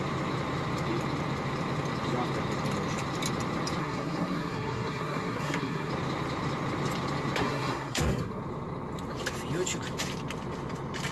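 KAMAZ truck's diesel engine idling steadily, heard from inside the cab, left running to build up air pressure. Two sharp knocks come about seven and a half seconds in, the second the louder.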